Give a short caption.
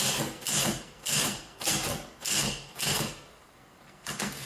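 Alpina manual typewriter being typed on: sharp clacks of the keys striking.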